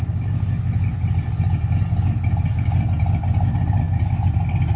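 Corvette's 350 small-block V8 idling steadily through an aftermarket Flowmaster exhaust, a continuous low rumble.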